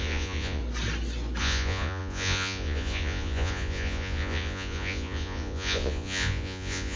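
A spoon stirring a thin, milky gravy mixture in a plastic bowl: soft, irregular sloshing and scraping strokes.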